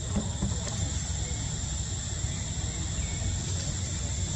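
Steady high-pitched insect drone that holds one pitch throughout, over a constant low rumble.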